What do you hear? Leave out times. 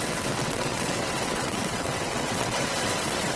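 Helicopter in flight heard from on board: steady engine and rotor noise.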